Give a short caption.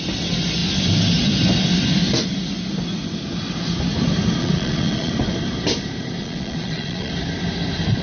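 GWR Hall-class steam locomotive 6989 Wightwick Hall moving slowly past at close range.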